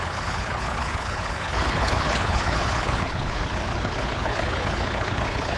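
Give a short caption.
Engines of small vintage grey Ferguson tractors running steadily as they pull mounted ploughs through the stubble, the sound shifting a few times between clips.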